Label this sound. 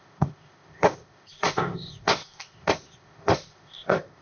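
knocking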